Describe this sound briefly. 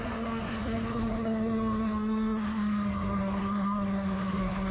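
Yamaha KT100 single-cylinder two-stroke kart engine running at high revs.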